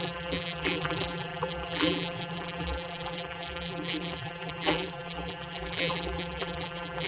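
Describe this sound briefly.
Wooden spatula stirring thick tomato meat sauce in a metal pan: irregular soft knocks of the spatula against the pan, about ten in all, with wet squelching of the sauce.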